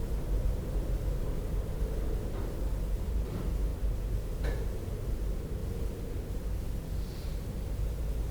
Sachsenhausen-Nord, Frankfurt am Main, Deutschland - Frankfurt, museum, private space
Inside a private flat of the museum in the morning time. The outside slightly windy morning atmosphere filling the silent room. In the distance bathroom noises.
soundmap d - social ambiences and topographic field recordings